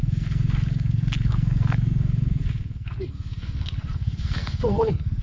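A low, steady motor hum with a fine regular pulse, loudest in the first half. About four and a half seconds in, a short wavering voice-like call.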